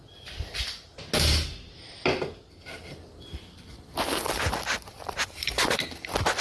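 Handling knocks: a refrigerator door shutting and an aluminium beer can set down on a wooden workbench. The loudest is a single thump nearly one and a half seconds in, followed by bursts of scraping and clicking later on.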